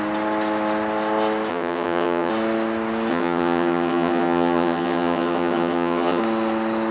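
Zenoah ZG62 single-cylinder two-stroke petrol engine of a giant-scale RC Corsair running steadily in flight, heard from the ground as an even buzzing drone with a nearly constant pitch.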